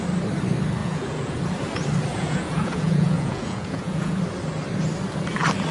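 A steady low motor hum in the background, with two short sharp crackles close together near the end.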